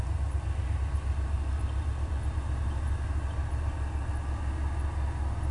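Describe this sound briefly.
Low, steady rumble of a distant diesel freight train.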